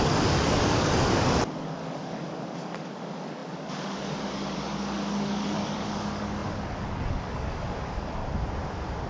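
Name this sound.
waterfall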